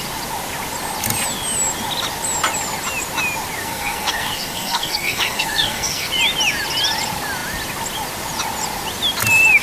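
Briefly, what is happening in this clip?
Bush ambience with many birds calling in short chirps and whistles over a steady hum.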